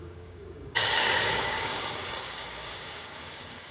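Tteokbokki sauce liquid hitting a hot, dry stainless-steel pot: a sudden loud sizzling hiss about half a second in that slowly dies away.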